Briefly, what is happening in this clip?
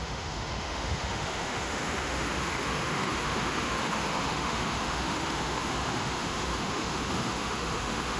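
Steady rushing water of a small rock-garden waterfall.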